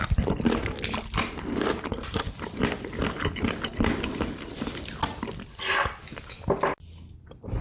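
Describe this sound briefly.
Close-miked biting and chewing of a barbecue-glazed chicken drumstick: wet mouth sounds, with meat tearing and crunching.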